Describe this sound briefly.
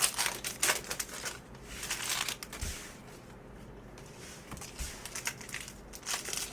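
Crinkling and rustling of a foil trading-card pack wrapper and cards being handled, in two spells with a quieter gap between them.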